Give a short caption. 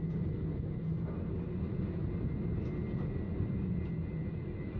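Ship-to-shore tandem container crane running under hoist: a steady low mechanical drone.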